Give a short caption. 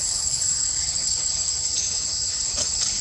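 A steady, high-pitched chorus of insects trilling without a break, with scattered faint clicks.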